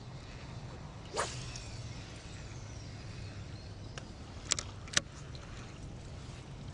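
A baitcasting rod and reel being handled over a steady low wind rumble. There is a single swish about a second in, and two sharp clicks a little after the middle.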